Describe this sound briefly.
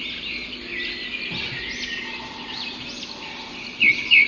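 Forest birds calling.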